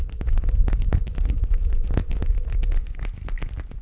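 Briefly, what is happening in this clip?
Fingers tapping and rubbing a small glass bottle with a black cap held right at the microphone: many quick light clicks over a deep handling rumble.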